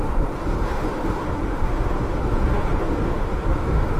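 Motorcycle riding at steady speed: wind rushing over the camera microphone, with engine and road noise underneath and a faint steady hum.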